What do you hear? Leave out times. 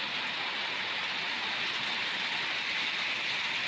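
Steady rain falling, an even hiss with no breaks.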